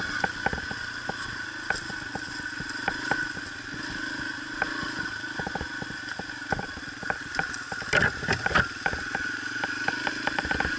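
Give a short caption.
A Yamaha TTR125's small single-cylinder four-stroke engine runs steadily on a dirt trail ride, with frequent knocks and rattles as the bike bumps over rough ground. A few sharper cracks stand out.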